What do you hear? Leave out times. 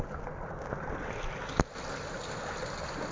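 Small garden pond waterfall: water spilling over a stone ledge into the pool below, a steady trickling splash.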